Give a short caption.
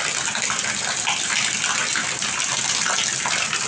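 Heavy rain falling steadily, a constant hiss with close drops spattering, and water running off the roof edge.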